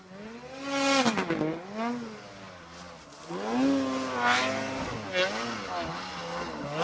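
Snowmobile engine revving up and down in repeated surges as the sled rides over snow bumps, the pitch rising and falling with each burst of throttle. It grows louder as it comes closer.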